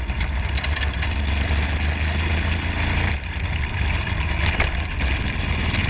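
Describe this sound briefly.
Racing kart engine running hard through laps, heard onboard over steady wind and road noise.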